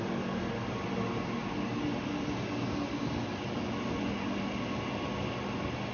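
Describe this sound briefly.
Train running steadily: an even rumble with a few faint humming tones that drift slightly in pitch.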